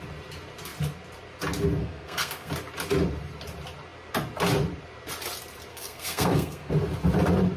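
Clunks and rattles of things being moved about inside an open refrigerator: about six knocks at irregular intervals, the loudest near the end.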